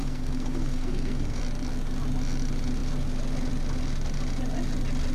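Boat engine running steadily underway, a constant low hum under heavy wind and water rush.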